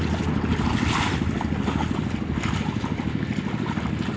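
Wind rumbling on the microphone over water sloshing and splashing as a person wades through a flooded rice paddy, with a short louder splash about a second in.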